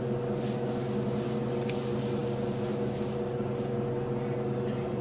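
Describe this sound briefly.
Steady mechanical hum holding several fixed pitches.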